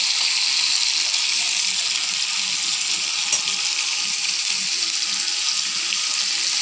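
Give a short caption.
Flour-coated chicken pieces deep-frying in hot oil in a kadai: a steady, even sizzle.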